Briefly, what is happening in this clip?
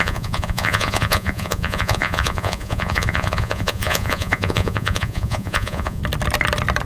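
Steady, fast typing on a custom 60% mechanical keyboard (Grid 600 case, DZ60RGB PCB) fitted with lubed Gateron Ink linear switches on an acrylic plate with dampening foam. The keystrokes come in a dense, uneven stream of clicks.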